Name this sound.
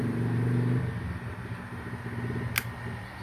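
engine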